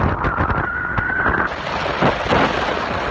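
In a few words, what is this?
wind noise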